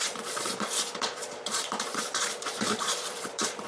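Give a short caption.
Hands kneading soft, buttery cookie dough with chocolate drops and nut pieces in a mixing bowl: irregular small squishes and smacks.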